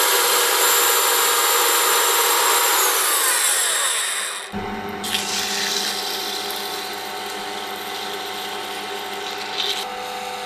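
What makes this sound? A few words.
lathe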